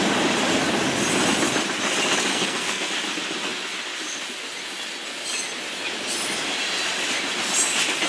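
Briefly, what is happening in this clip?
Freight train of BNSF covered hopper cars rolling past, wheels clattering over the rail joints with a steady rumble.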